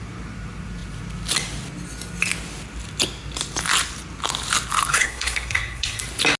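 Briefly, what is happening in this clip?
A clear plastic squishy toy filled with foam beads being squeezed and pulled apart by hand: scattered crinkles and crackles of the plastic, with a few sharp snaps and foam beads crunching.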